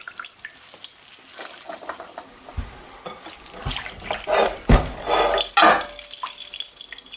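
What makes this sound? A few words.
knife chopping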